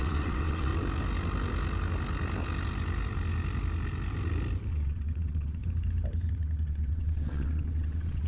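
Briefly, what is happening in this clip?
ATV engine running steadily under throttle, with a strong low drone.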